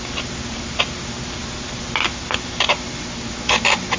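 Metal spatula scraping and breaking up a pan of pressed gold eyeshadow: short, dry scratches and clicks, single ones at first and quicker clusters in the second half.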